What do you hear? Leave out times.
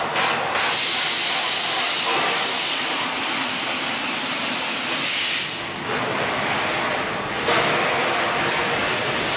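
Guardrail galvanizing line running: a loud, steady hiss with machinery noise underneath.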